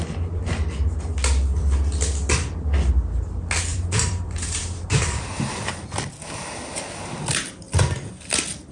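Dry tea biscuits being snapped by hand into a glass bowl: a run of crisp, irregular cracks and crunches, about one or two a second.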